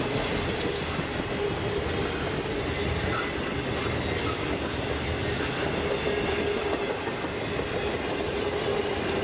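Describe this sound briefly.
Double-stack intermodal freight train's well cars rolling past steadily, the steel wheels running continuously over the rails.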